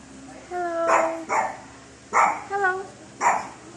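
Chihuahua barking: a drawn-out whining note, then a string of about five short, sharp, high-pitched barks.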